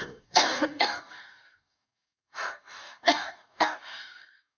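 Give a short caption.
A person's breathy vocal sounds without words.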